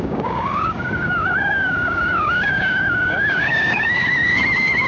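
The NetGain HyPer 9 AC electric motor of an electric Jeep whines as the Jeep accelerates. Its pitch rises steadily from about half a second in, then drops suddenly near the end. Wind rushes over the microphone underneath.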